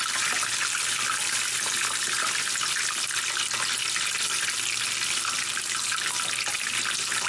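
Chicken wings deep-frying in corn oil at about 300°F, the first, lower-temperature fry. The oil bubbles and crackles steadily around the pieces.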